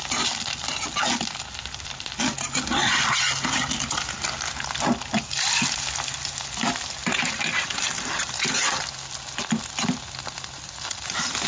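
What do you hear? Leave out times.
Food frying in a pan, sizzling, while a utensil stirs it and knocks against the pan.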